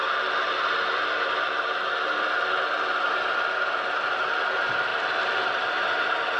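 HO scale model passenger train rolling steadily past on model track: a continuous whir and rattle of wheels and mechanisms, mixed with the diesel engine hum from the Walthers E9 locomotives' Tsunami sound decoders.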